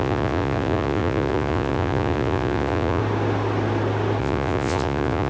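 Steady low hum with an even hiss: constant room background noise. A few faint, short high clicks about four and a half seconds in.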